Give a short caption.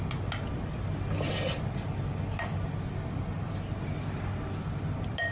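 Kitchen utensil clinking and scraping against a ceramic bowl.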